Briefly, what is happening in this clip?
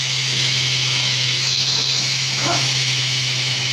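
Pen-style tattoo machine running steadily, a low hum under a constant hiss, with scattered soft clicks and rubs from gloved hands and a paper towel wiping the skin.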